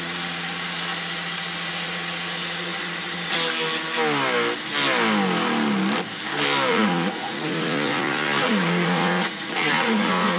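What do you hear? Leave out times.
Sterwins 2500 W electric garden shredder with a knife disc, running free with a high whine.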